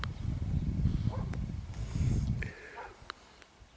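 Close-up puffs and draws on a tobacco pipe, with a low rumble on the microphone and a few soft clicks. The rumble drops away a little under two and a half seconds in, leaving it quieter.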